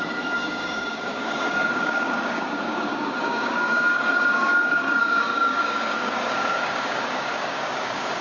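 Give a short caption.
Alstom Citadis 302 electric tram passing close by, with a high steady whine and a rising whine over rolling noise.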